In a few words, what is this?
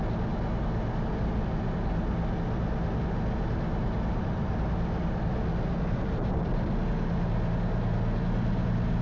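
boat engine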